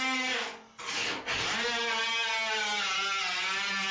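Electric power tool motor whining as the 280Z's front fender bolts are run out. The pitch wavers a little with the load, and the tool cuts out briefly about a second in before running on.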